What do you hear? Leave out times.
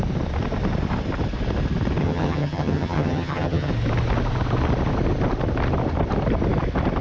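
Wind buffeting the microphone of a camera on a moving motorcycle, over the steady running of the KTM 1190 Adventure's V-twin engine at road speed.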